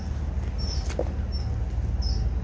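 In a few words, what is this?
bag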